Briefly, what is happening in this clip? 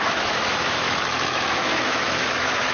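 Homemade wood chipper running steadily while old wooden boards are fed in and chipped: an even, continuous machine noise with no single loud bangs.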